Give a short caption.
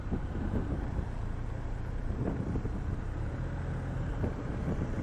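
Benelli 502C's 500 cc parallel-twin engine running steadily as the motorcycle is ridden slowly.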